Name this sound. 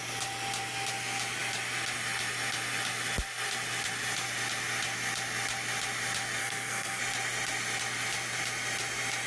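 medical laser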